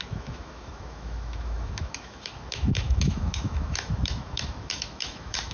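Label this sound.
starter motor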